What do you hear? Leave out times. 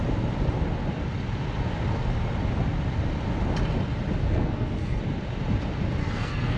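A heavy engine running steadily, with a few short clanks.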